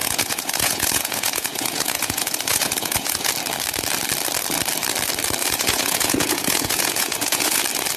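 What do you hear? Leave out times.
Ground firework spewing a jet of sparks with dense, continuous crackling that keeps an even level throughout.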